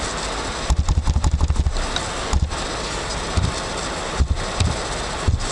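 Computer keyboard keys clicking: a quick run of taps about half a second in, then a few single keystrokes spread through the rest, over a steady low rumble.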